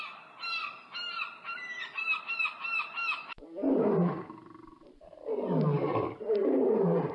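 A flock of gulls calling, many short cries overlapping. About three seconds in, it cuts abruptly to a tiger roaring: three long, louder roars, each falling in pitch.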